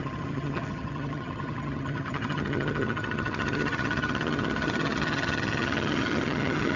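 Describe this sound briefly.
Kubota ZT155 single-cylinder diesel on a two-wheel walking tractor running steadily while pulling a trailer loaded with rice sacks through deep mud.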